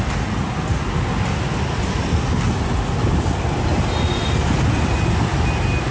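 Busy street traffic: motorbike engines running past and a medium cargo truck's diesel engine going by close, with a steady rumble that swells a little as the truck passes. A few faint short high beeps sound in the second half.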